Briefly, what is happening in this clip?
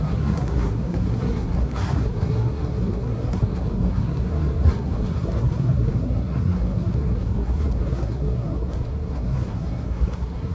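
Inside the cabin of an Embraer E195 airliner taxiing after landing: a steady low rumble from its CF34 turbofans at low power and the wheels on the taxiway, slowly getting quieter.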